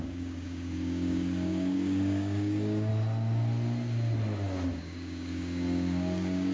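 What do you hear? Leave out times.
Honda Civic Si's 2.4-litre four-cylinder running on a chassis dyno under tuning.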